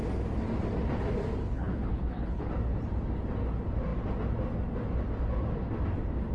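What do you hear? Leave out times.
Sotetsu commuter train running at about 55–60 km/h, heard from inside the carriage.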